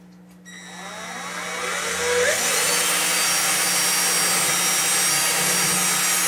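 Power drill with a 23/64-inch bit boring into the cajon's wooden top, widening an undersized hole. It starts about half a second in, builds up over the next two seconds, then runs steadily.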